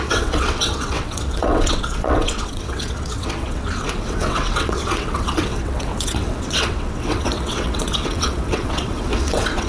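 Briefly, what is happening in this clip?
Close-miked chewing and biting of meatloaf and steamed broccoli, a steady run of small wet mouth clicks. A few louder knocks stand out.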